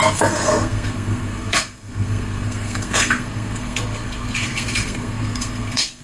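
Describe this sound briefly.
Eggs cracked against the rim of a glass mixing bowl.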